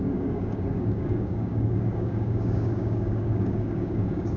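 Steady low drone of engine and road noise inside a car moving slowly in heavy traffic, with a low hum running through it.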